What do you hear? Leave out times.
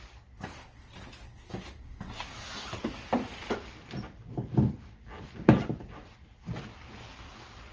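Plastic push-in retaining clips and a plastic windshield cowl panel being pressed into place by gloved hands: scattered clicks and knocks with light plastic rustling.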